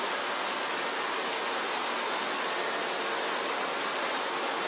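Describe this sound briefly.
Steady, loud machinery noise of a copper-clad aluminium busbar production line running, its motors and roller conveyor giving an even din with a faint steady hum.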